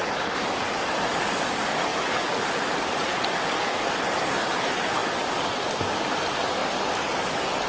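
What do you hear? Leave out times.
Shallow alpine river rushing steadily over rocks and gravel.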